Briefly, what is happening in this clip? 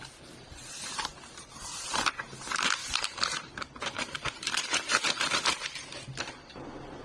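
Packet of vanilla cake mix crinkling and rustling as the dry powder is shaken out into a bowl of eggs.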